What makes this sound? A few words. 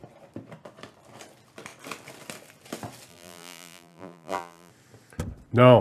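cardboard box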